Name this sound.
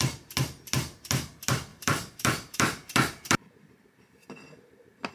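hammer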